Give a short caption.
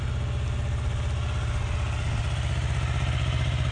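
2014 Kawasaki Ninja 650's 649 cc parallel-twin engine idling steadily through its stock exhaust.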